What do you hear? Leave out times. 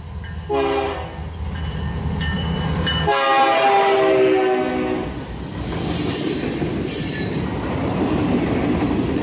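Diesel freight locomotive's air horn sounding in the long–short–long pattern for a grade crossing.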